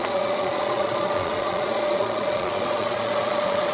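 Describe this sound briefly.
Vax upright carpet washer running continuously: a steady motor whine over the hiss of suction, its pitch shifting slightly a couple of times.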